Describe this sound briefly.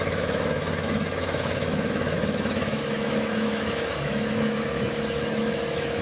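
A small motorboat's engine running steadily at cruising speed.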